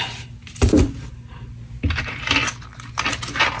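A light knock about a second in, then soft crinkling and rustling of clear plastic photo sleeves and paper bills as a disc-bound binder is opened and handled.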